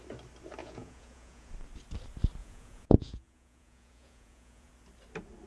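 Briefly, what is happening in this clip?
OO gauge model trains rumbling along the track as they pass close by.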